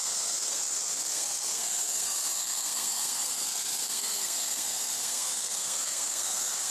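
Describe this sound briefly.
Large fountain's jets spraying and falling back into the basin: a steady rush of water with no break.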